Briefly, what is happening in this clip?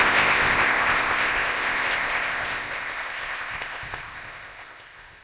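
Audience applauding.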